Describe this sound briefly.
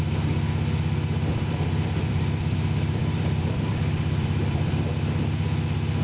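Cabin sound of a KiHa 40 diesel railcar under way: the underfloor diesel engine runs with a steady low hum.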